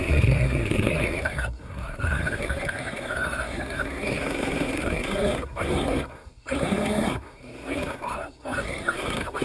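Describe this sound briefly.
Axial SCX10 1/10-scale RC crawler's electric motor and geared drivetrain whining as it crawls over rough ground, heard close up from a camera mounted on the truck. The whine rises and falls in pitch with the throttle and cuts out abruptly several times for a moment before picking up again.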